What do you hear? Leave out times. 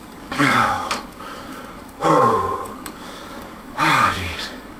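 A man breathing hard from exertion while pedalling an exercise bike.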